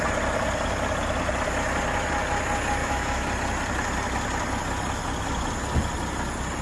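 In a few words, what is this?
truck engine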